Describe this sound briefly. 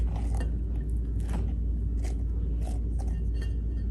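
Hands kneading a rough bread dough in a glass mixing bowl: irregular squishing and scraping.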